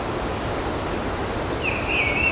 Saarjõe, Estonia, windy evening in the forest
Mistle Thrush, Blackbird, forest, spring